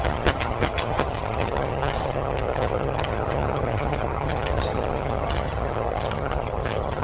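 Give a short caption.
A horse trotting in hand on a gravel lane: a run of sharp hoofbeats crunching on the gravel, with the handler's running footsteps alongside.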